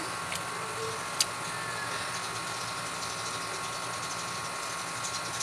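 Steady mechanical hum with a few held tones, with one sharp click about a second in and faint light crackles near the end.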